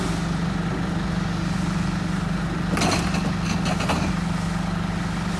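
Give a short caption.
Forklift engine idling steadily under a raised work platform, with a handful of short, sharp knocks scattered through.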